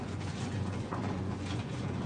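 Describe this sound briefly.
Inside a moving cable car gondola.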